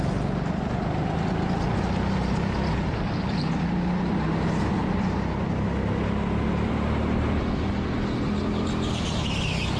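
Go-kart engine running steadily under load, heard from a camera mounted on the kart itself, with a rushing noise over it. Near the end a brief higher-pitched squeal comes in as the kart turns into a corner, likely the tyres sliding on the track surface.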